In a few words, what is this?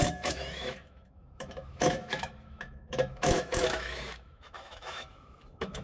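cordless driver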